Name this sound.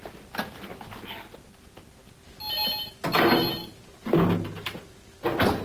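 telephone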